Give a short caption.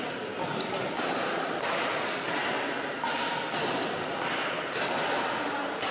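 Badminton play in a sports hall.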